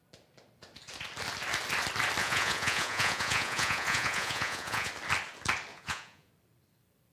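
Audience applauding: a few scattered claps, then a round of clapping that runs for about five seconds and dies away with a couple of last claps.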